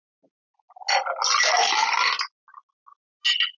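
Ice clinking in a metal cocktail shaker tin as the shaken drink is poured into a glass, starting about a second in and lasting about a second and a half, with one more brief clink shortly before the end.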